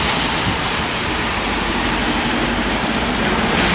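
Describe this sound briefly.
Traffic on a rain-wet city street.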